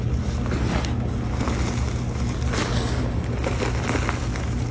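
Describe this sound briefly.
Gym chalk crumbled by hand and sifting down onto a heap of powder in a bowl: soft, scattered crackles and rustling. A steady low hum runs beneath.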